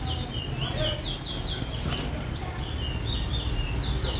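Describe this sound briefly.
Caged zebra finches.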